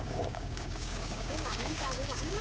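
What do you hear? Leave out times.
Yardlong bean pods being snapped off trellised vines by hand, with leaves rustling and a few sharp clicks, over a steady low hum.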